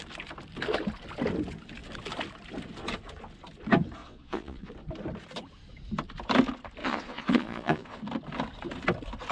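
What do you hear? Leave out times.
Irregular knocks and rattles of a wire-framed mesh crab pot being handled on a small boat's deck, over a steady low rumble.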